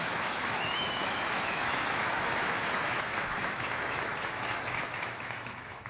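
Audience applauding, a steady wash of clapping that fades away near the end.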